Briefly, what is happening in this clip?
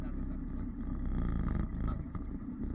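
Off-road 4x4's engine running steadily at low revs while working along a rough track, with occasional sharp knocks and bangs.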